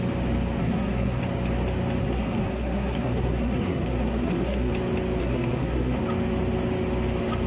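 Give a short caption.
Steady hum of an automatic girth welding rig's machinery.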